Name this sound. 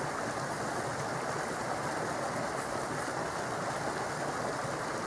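water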